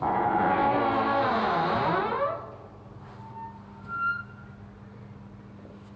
Bockenheim, Frankfurt am Main, Deutschland - frankfurt, fair, hall 9, singing door
Inside hall 9 on the studio floor. The sound of a door.
Frankfurt, Germany